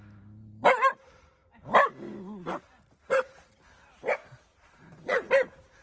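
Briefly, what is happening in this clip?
A small black-and-tan dog barking in a string of sharp, short barks as it runs and jumps about, about eight in all.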